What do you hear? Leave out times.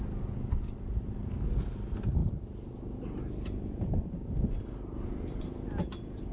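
Plastic and wooden clothes hangers clicking and sliding along a rail as jumpers are flicked through by hand, a few sharp clicks over a steady low hum.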